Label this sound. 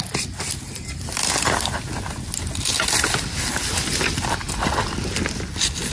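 cooking utensils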